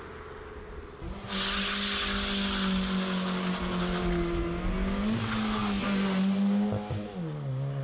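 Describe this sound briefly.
Cars' engines and exhausts driving past one after another, each note rising as it accelerates and falling away as it passes.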